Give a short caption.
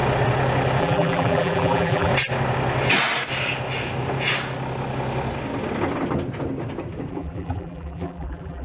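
Semi tractor's diesel engine running steadily as the truck pulls slowly ahead onto its tire chains.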